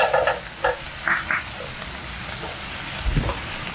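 Chicken and garlic sizzling in two frying pans while spatulas stir them, with a few short scrapes of a spatula against a pan about a second in.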